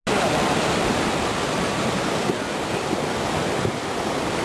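Muddy flash-flood water rushing in a creek: a steady, loud rush of noise, broken by a momentary silence just after the start.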